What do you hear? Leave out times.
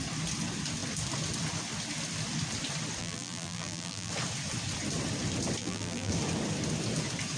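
Thunderstorm: rain falling steadily with many fine drop ticks, and low thunder rumbling underneath that swells at times.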